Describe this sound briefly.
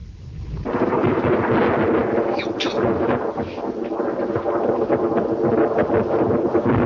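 Film soundtrack of a thunderstorm.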